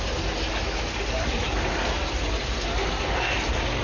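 Steady rush and splash of water flowing through a hatchery's recirculating water system: an even hiss with a low hum underneath.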